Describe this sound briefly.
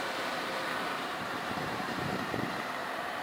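Scania CN113ALB city bus pulling away from a stop.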